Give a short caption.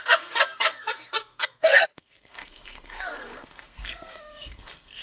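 High-pitched dog cries.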